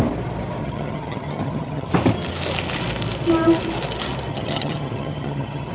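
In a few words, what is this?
plastic packet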